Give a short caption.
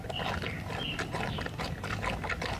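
Giant panda biting and chewing a fresh bamboo shoot: a run of crisp crunches.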